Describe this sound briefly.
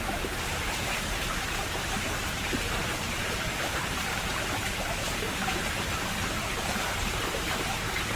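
Steady rush of running water, even and unbroken, with no single splash standing out.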